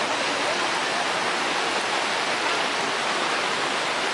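Muddy flash-flood torrent carrying logs and debris down a slope: a steady, even rush of water.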